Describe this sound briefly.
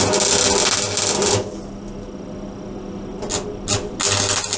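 Clinks and rattles of steel parts and tools being handled.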